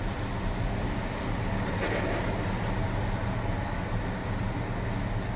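Heavy truck's diesel engine idling, a steady low hum. A brief sharp sound cuts in about one and a half seconds in.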